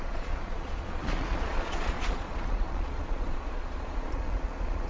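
Steady low engine and road rumble of a truck driving along a highway. About one and a half seconds in, a brief louder rush with a few sharp ticks rises over it.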